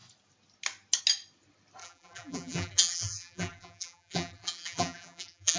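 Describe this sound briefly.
A spoon stirring and scraping a soft butter-and-garlic sauce in a ceramic bowl, with quick irregular clinks and scrapes against the bowl's sides.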